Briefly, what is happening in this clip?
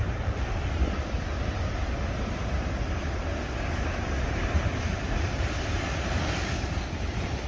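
Atlantic surf breaking and washing over rocks, a steady roar of foam with wind buffeting the microphone as a low rumble underneath.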